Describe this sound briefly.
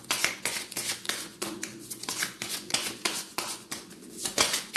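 A deck of tarot cards being shuffled by hand at length: a continuous run of quick, crisp card clicks and flutters.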